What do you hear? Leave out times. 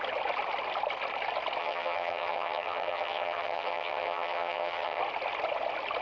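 Water pouring steadily from a plastic pipe onto rocks and into a shallow stony stream, a continuous splashing trickle.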